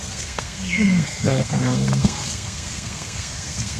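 Indistinct low voices murmuring for about a second and a half, with a short high squeak falling in pitch just before them.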